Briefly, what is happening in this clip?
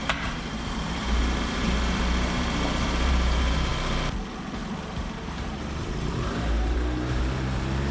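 8 hp four-stroke outboard engine fitted with a 9.9 hp carburetor, pull-started and running at once.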